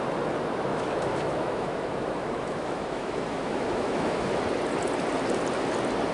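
Steady rush of a river's rapids flowing over rocks.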